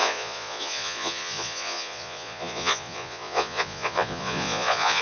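Water trickling and sloshing in an ice hole as a plastic-bottle minnow trap is worked in it, with several sharp clicks and taps in the second half.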